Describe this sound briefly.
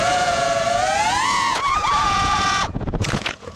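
QAV-R 5-inch FPV racing quadcopter's brushless motors and props (Lumenier 2206 2300KV, 5-inch bullnose props) whining, heard from its onboard camera.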